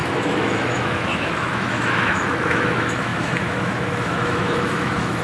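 Steady low outdoor rumble with a faint steady hum, no distinct events.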